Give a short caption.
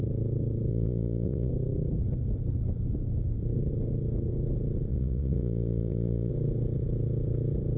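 Kawasaki Ninja 300's parallel-twin engine through a custom aftermarket exhaust, heard from the rider's seat while under way.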